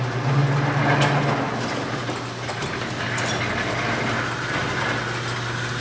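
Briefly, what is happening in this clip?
An American Tool Works metal planer, built around 1910–1920, running: a steady low hum from its drive under the clatter of gears.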